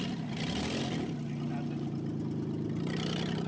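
Ford minivan's engine revving as the van drives down off a pile of asphalt millings, with a rush of gravel and tyre noise about half a second in. The engine grows louder near the end as the van comes closer.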